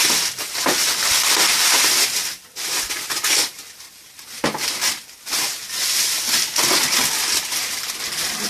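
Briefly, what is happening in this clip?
Thin clear plastic bag crinkling and rustling as hands handle and open it, with scattered sharper crackles and taps.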